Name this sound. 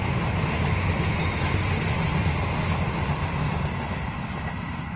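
train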